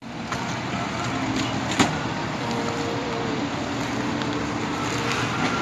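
Steady outdoor background noise with a distant road-traffic hum. The sound cuts out for a moment near the start, and there is a single sharp click a little over one and a half seconds in.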